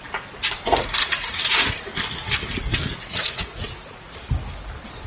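Plastic shrink-wrap on a board game box crinkling and crackling in irregular bursts as it is picked at and peeled by hand, dying down near the end.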